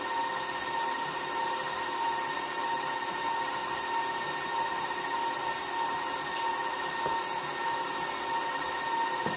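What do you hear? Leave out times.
Stand mixer running steadily with a constant motor whine.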